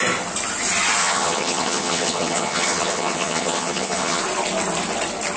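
Chicken liver and gizzard curry with water added, simmering and bubbling steadily in an aluminium kadhai as it is stirred with a spatula. A short loud knock at the start as the pan's lid is set aside.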